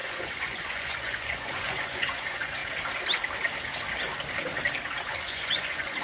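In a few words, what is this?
songbird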